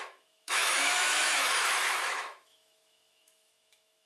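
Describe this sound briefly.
Electric meat grinder motor running with a steady whine.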